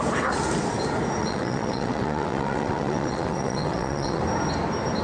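Two cats fighting in long grass: a brief scuffle about the first half second, then steady rough noise while they square off, with faint repeated high chirps over it.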